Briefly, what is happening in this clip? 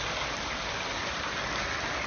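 Steady spring rain falling on grass and paving: an even hiss with a few louder individual drops.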